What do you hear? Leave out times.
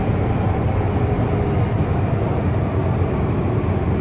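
MTR Tsuen Wan Line M-train running, a steady rumble of wheels on rail and traction equipment.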